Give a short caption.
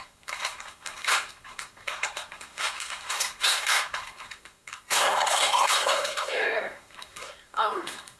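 Spring-powered Nerf N-Strike Elite Spectre REV-5 dart blaster being fired and primed.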